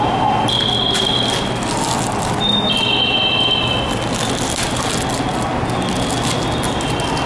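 Plastic snack wrapper crinkling and crackling in the hands in a run of quick irregular crackles, with one sharp tick near the middle, over faint steady high tones that come and go.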